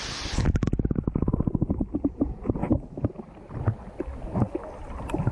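Muffled underwater sound from a GoPro camera plunged beneath the water surface. The open-air water noise cuts off suddenly under half a second in and gives way to a fast run of clicks, then irregular knocks and thumps.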